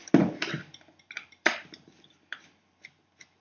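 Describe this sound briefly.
Hands dismantling the plastic casing of an old Bosch power-tool battery pack, with irregular clicks, knocks and rattles of plastic and loose machine screws. There are several longer stretches of rattling and scraping as the case halves are worked apart.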